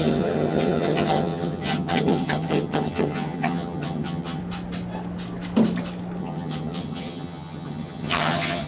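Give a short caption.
Takoyaki batter being poured onto a hot takoyaki pan, hissing in several bursts.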